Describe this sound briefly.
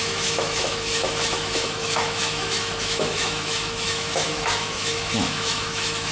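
Skywalker drum coffee roaster running with a steady hum as the beans tumble in the turning drum, before first crack.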